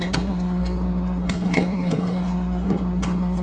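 Badminton rally: sharp racket strikes on the shuttlecock every second or so, with a few short high squeaks, over a steady electrical hum.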